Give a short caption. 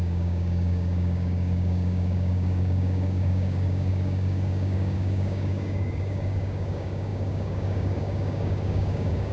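Alexander Dennis Enviro400 double-decker bus's diesel engine pulling at road speed, heard from inside the saloon as a loud, low drone from a blown exhaust.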